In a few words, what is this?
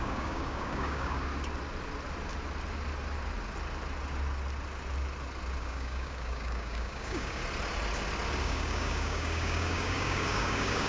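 bus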